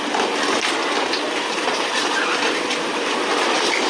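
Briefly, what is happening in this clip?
Cargo ship pushing through moored motorboats: irregular cracking and crunching of the small boats' hulls over a steady low hum and churning water.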